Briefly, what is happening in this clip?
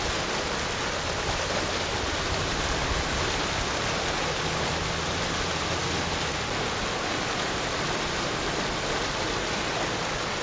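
Floodwater rushing and churning through a ditch, a steady noise of white water.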